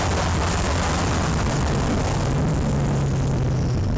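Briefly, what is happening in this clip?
An open-wheel track car's engine heard from onboard while lapping a circuit, under steady wind and road noise. The note eases off for a corner early on.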